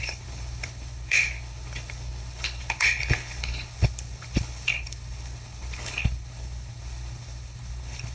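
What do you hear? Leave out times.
Scattered, irregular plastic clicks and knocks from a Yunteng VCT-668 video tripod's pan head and quick-release plate being handled and worked by hand, about a dozen sharp clicks spread out, over a steady low hum.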